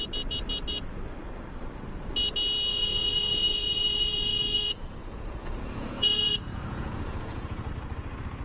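Motorcycle running at road speed with wind rush, over which a vehicle horn sounds: a quick string of about seven short toots, then one long honk of about two and a half seconds, then one short toot. Toward the end the engine note settles lower as the bike slows.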